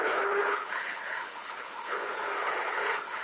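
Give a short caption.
A rubber party balloon being blown up by mouth.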